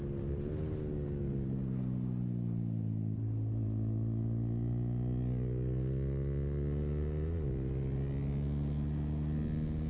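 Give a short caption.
Motorcycle engine under the rider, its pitch swinging up and down through the gears, with repeated sharp throttle blips: rev-matched downshifts while engine braking.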